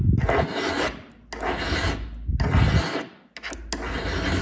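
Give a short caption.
A hand file scraping across a metal AK magazine catch to take it down for fit. It starts with light scrapes and a knock.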